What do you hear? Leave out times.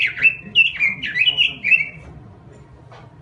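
Caged red-billed leiothrix (Pekin robin) singing energetically.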